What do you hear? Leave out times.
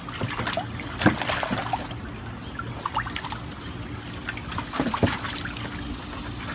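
A dog splashing in a shallow plastic kiddie pool: paws and muzzle slapping and stirring the water in irregular splashes and trickles.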